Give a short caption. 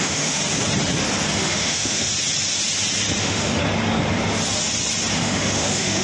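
Train standing at a station platform: a steady hissing noise over a low, even engine hum.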